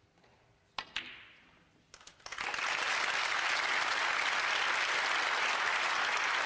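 A snooker cue strikes the cue ball with a sharp click and a ball clicks off it a moment later, followed by a few light knocks; then the crowd breaks into loud, steady applause as the break passes a hundred.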